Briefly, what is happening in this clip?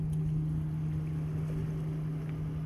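Pickup truck engine running at a steady low hum as the truck tows an empty boat trailer up the ramp.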